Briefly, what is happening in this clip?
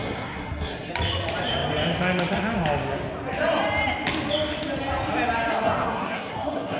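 Badminton rally sounds in a reverberant gym: repeated sharp hits of rackets on shuttlecocks and footfalls on the hardwood floor, over steady chatter of players' voices.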